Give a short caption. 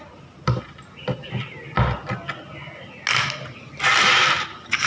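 Irregular light clicks and taps of a white plastic clip pinching custard apple seeds and dropping them into a paper cup on a table.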